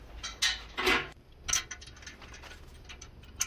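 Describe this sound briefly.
Steel stand frame being handled on cardboard.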